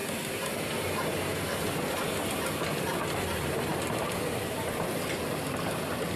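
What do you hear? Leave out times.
Steam locomotive No. 4 Loch hissing steam, with a few sharp clicks.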